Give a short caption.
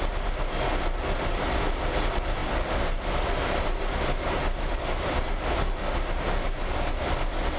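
Pump-gas 496 cu in big-block Chevrolet V8 with a hydraulic roller cam and a 1000 CFM carburettor running on an engine dynamometer.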